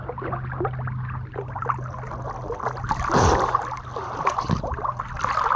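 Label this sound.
water splashing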